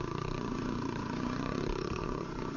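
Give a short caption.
Dirt bike engine revving up and down again and again as the throttle is worked over rough trail, with occasional knocks and rattles from the bike.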